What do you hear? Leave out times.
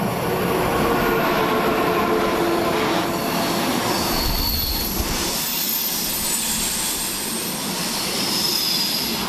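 Freight train of semitrailers on pocket wagons rolling past close by: a steady rumble of wheels on rail with high squealing tones that come and go.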